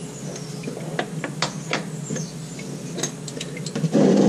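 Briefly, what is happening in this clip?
Scattered small metallic clicks and clinks as the bolts on a ZF 8-speed transmission's oil pan are loosened and backed out by hand, to drop the pan.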